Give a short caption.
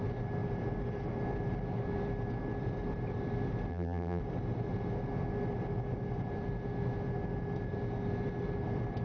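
New Holland TR95 combine running steadily while harvesting, heard from inside the cab: a constant engine and machinery drone with a steady high whine over it.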